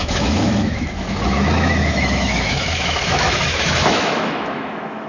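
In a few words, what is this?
car engine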